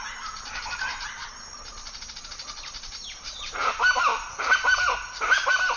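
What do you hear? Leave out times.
Forest birds singing and calling, short repeated chirps throughout.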